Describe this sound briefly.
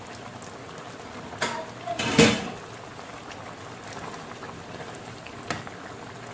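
Coconut-milk stew of jengkol, chicken livers and gizzards simmering in a wok, a steady bubbling hiss.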